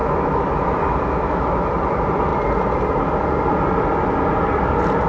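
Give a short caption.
Boeing 787-9 jet engines on final approach to land.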